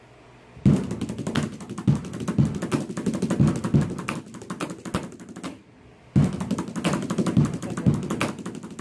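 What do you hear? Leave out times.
Two pens drummed on a wooden tabletop as a fast beat (pen tapping), in four bursts of rapid clicking taps with short pauses between them.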